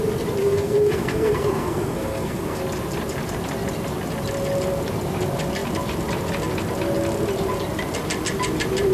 wind blows through the rigging
the city, the country & me: july 16, 2009